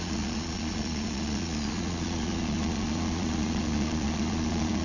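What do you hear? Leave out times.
Crawler-mounted quarry rock drill running loud and steady while drilling a blast hole.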